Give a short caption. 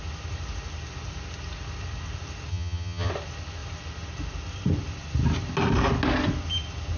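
Chopped garlic sizzling softly in a little oil in a stainless steel pot, with scattered small pops.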